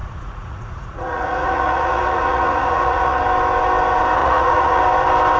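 Air horn of CSX freight locomotive 3117 on the approaching train, sounding one long, steady chord of several notes. It starts about a second in and is held for about four and a half seconds.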